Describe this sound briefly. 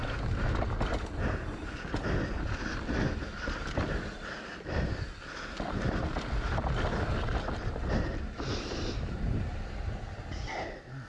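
Mountain bike riding fast down a dirt trail: tyres rolling over dirt and roots, with the chain and frame clattering over the bumps.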